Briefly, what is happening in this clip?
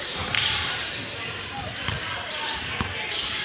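Basketball being dribbled and bounced on a hardwood gym court in a large echoing hall.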